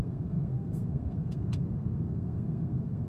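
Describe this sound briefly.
Steady low roar of an Airbus A330's cabin in cruise flight: engine and airflow noise.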